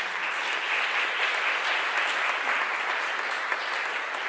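Audience applauding, a dense steady clapping that eases off slightly near the end.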